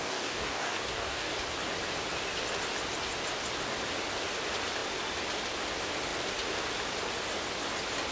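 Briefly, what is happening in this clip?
Steady rain falling, an even unbroken hiss.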